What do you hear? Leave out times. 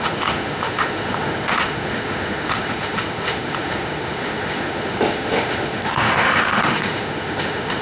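Model train running on the layout's track.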